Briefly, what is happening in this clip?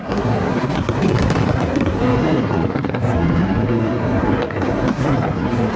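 Aerial fireworks display: dense rapid crackling and popping of comets and shells going off.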